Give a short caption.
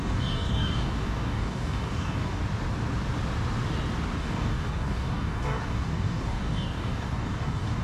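Steady road traffic rumble with several short vehicle-horn toots scattered through it.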